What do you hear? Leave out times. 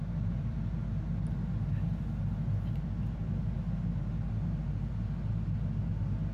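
Steady low background hum, even throughout, with no distinct event.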